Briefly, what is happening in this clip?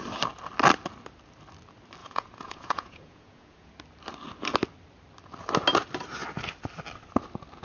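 Handling noise from a Cordura nylon pouch and its card hang tag.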